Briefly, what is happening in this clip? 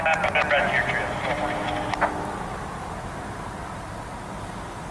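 Diesel locomotive of an approaching CSX freight train running with a steady low rumble.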